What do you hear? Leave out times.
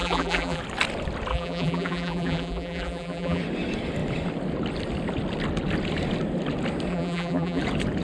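Small waves lapping and splashing against a plastic kayak hull, with scattered short knocks and splashes, over wind rumble on the microphone.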